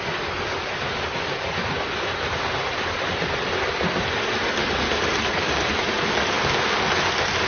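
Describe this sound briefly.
HO-scale model train running on Roco Geoline track.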